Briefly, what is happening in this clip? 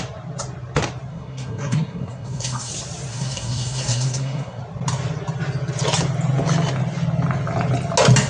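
Grated green papaya being squeezed by hand in salted water in an aluminium pot, with water sloshing and dripping and small knocks.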